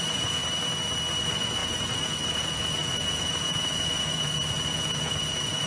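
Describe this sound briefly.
Cabin noise of a 1964 Cessna 172E Skyhawk in a climb after takeoff: its six-cylinder Continental O-300 engine and propeller drone steadily under a thin steady whine.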